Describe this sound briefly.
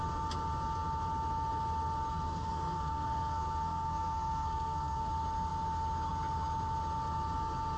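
Tour helicopter in flight.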